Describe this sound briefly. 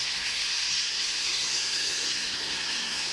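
Gas hand torch's blue flame hissing steadily as it heats copper pipe for soldering.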